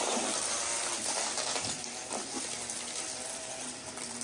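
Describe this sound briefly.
Shark upright vacuum running over carpet.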